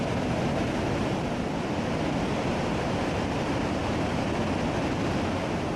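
A mountain stream swollen by a flash flood, with muddy floodwater rushing steadily over rocks and boulders.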